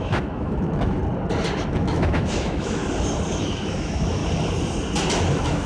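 R160 subway train running through a tunnel, heard from the cab: a steady rumble of wheels on rail, with sharp clicks as the wheels cross the track, a cluster in the middle and another about four and a half seconds in.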